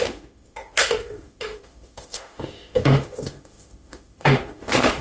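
A tarot deck being handled and shuffled by hand: a series of short, uneven bursts of card noise, loudest about three seconds in and again near the end.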